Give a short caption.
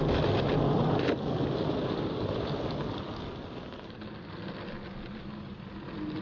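Skateboard wheels rumbling steadily over concrete, picked up close to the board.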